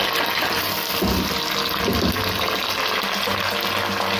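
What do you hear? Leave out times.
Sliced onion, green chillies and curry leaves dropped into hot oil in a pan.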